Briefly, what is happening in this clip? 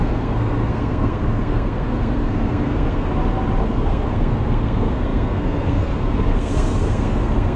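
New York City subway train running, a steady rumble with a faint motor whine that drifts slightly in pitch.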